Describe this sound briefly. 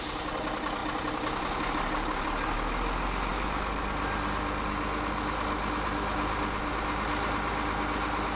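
Ten-wheel dump truck's diesel engine running steadily.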